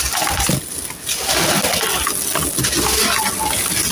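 Dry sand-cement crunching and crumbling between gloved hands, with many small gritty crackles as the grit falls into a plastic tub. A bird coos in the background partway through.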